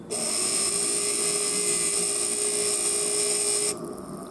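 Maxon 2140.937 DC motor's armature spinning at speed on 12 V, driven through alligator clips touched directly to its commutator in place of brushes. A steady high-pitched whine starts about a third of a second in and cuts off sharply just before four seconds, when the clips are lifted.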